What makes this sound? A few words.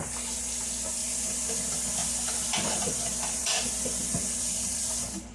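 hiss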